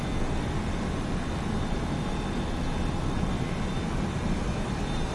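Steady low rumble and hiss with a faint high-pitched whine held throughout: the background machinery hum of a large warehouse.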